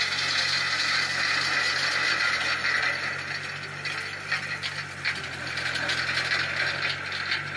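Compact tractor running with its rear-mounted rototiller churning through the driveway's loosened muck and gravel: a steady engine hum under a coarse grinding, scraping noise with scattered ticks.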